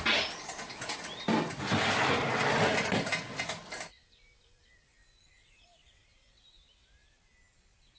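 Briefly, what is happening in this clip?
An oven door being opened.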